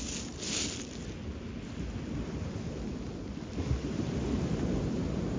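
A few short rustles as plastic bait bags are handled in the first second, then a steady low rumble of wind and waves on a shingle beach.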